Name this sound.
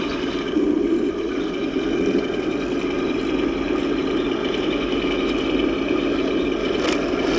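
RC tank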